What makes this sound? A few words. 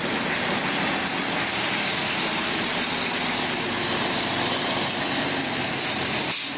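truck engine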